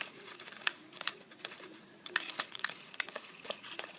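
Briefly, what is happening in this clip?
Irregular light clicks and crinkly handling noise from winding a mousetrap car by hand, its brass lever arm pulled back so the string winds onto the axle.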